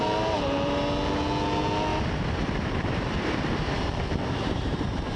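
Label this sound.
motorcycle engine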